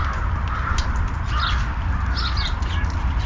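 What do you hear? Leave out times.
Small wild birds chirping steadily, a dense run of short high chirps that goes on throughout, over a low steady rumble.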